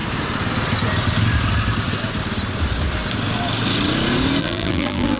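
Even rushing noise from a river in spate, with a low, gusting rumble of wind on the microphone. From about three and a half seconds in, a motor vehicle's engine passes, its pitch rising and then falling.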